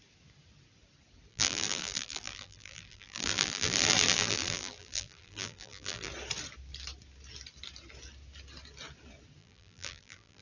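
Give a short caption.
Clear plastic bag crinkling as it is handled, in irregular bursts.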